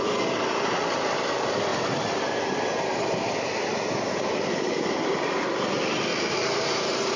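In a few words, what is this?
ambient noise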